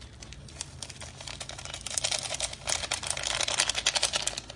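Thin plastic seasoning packet crinkling in the hand as its spice seeds are shaken out over a raw corned beef brisket: a fine, rapid crackle of clicks, sparse at first and much denser from about two seconds in.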